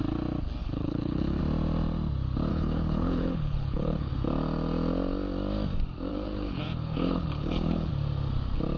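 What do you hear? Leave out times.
Husqvarna dirt bike engine running under load as it is ridden, the throttle repeatedly closed and reopened.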